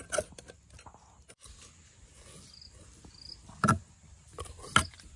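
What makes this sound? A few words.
fish scaling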